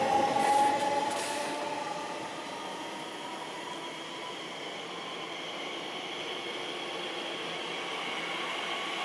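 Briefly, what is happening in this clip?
Class 345 Aventra electric train pulling away from the platform, its traction motors giving a whine that rises in pitch as it accelerates, over the rumble of wheels on rail.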